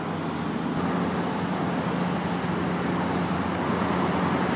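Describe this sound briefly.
Distant road traffic.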